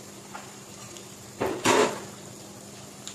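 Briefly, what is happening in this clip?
A metal ladle knocking and clinking against a pot while battered eggs are stirred and lifted out of frying oil.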